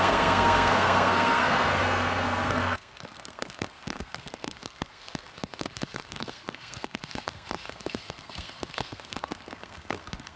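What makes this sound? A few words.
rain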